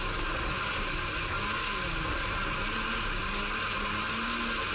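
Race car engine heard from inside the cockpit, running hard with its pitch rising and falling as the driver works the throttle and gears, over a steady hiss of tyres on the dirt track.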